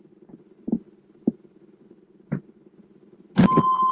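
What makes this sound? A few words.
dashboard chime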